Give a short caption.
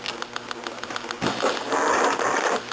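A steady buzzing hum with scattered light clicks.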